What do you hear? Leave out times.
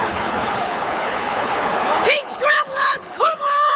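Football crowd in a stadium stand: many voices shouting and calling at once, loud and continuous, swelling and easing, with a few short sharp strokes among them.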